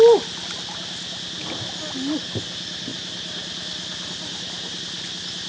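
A woman's short surprised "ooh" at the start, rising then falling in pitch, and a quieter one about two seconds in, over a steady high drone of insects. Water drips and trickles off a bamboo fish trap being lifted out of the water.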